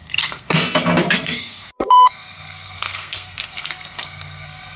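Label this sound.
valve spring compressor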